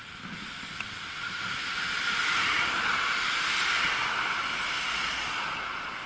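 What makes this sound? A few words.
wind noise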